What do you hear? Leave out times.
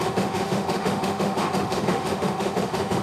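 CNY E900 computerized embroidery machine stitching a design: a steady, fast run of needle strokes over a constant motor whine, with a few louder clicks here and there.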